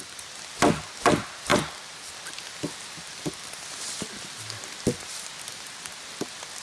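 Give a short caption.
A wooden baton knocking on the spine of a Solognac Sika 130 Grip bushcraft knife, driving the blade across the grain of a log. The knocks come in quick runs of three to eight.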